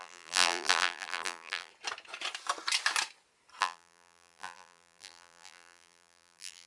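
Clear plastic blister packaging crackling and crinkling as it is pulled open by hand for about three seconds, then a few separate clicks and crackles as the plastic pieces are handled.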